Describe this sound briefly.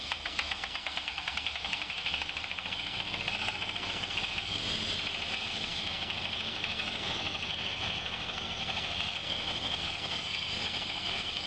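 Red single-cylinder stationary diesel engine running a stainless-steel hammer mill, a loud steady machine drone with a high whining hiss from the spinning mill.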